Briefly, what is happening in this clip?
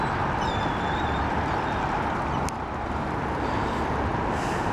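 Gulls calling now and then over a steady wash of city noise.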